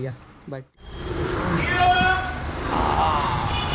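A woman's speech cuts off about a second in, and busy street noise follows: a steady low rumble of road traffic with short bits of voices over it.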